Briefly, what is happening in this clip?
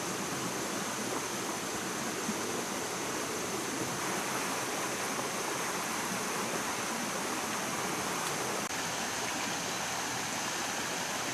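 Steady rushing of water that does not change, with a thin, constant high tone above it.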